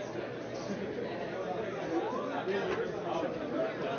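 Overlapping voices of a crowd of spectators talking and calling out without a break, with a few short sharp sounds among them.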